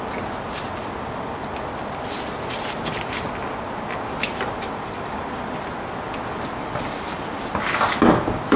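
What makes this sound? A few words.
hand tools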